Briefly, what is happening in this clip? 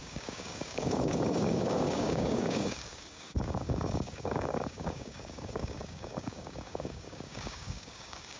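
Wind buffeting the microphone and the scraping hiss of edges sliding over packed snow during a run down a ski slope. It comes in loud surges several times.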